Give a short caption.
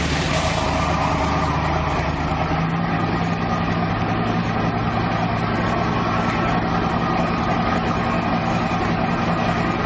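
Boat motor running with a steady drone under wind and water noise.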